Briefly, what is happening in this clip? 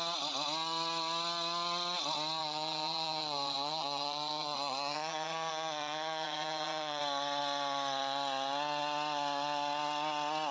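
Custom-assembled chainsaw running at full throttle, cutting through a large log.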